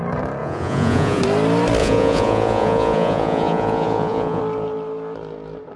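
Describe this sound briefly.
A car engine revving up.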